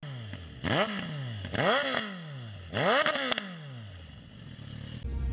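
A motorcycle engine is revved three times, each rev climbing quickly and then falling away. A steady low drone sets in near the end.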